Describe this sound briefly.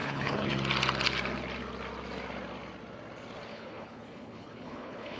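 VL Viima II biplane's Siemens-Halske seven-cylinder radial engine and propeller droning in flight.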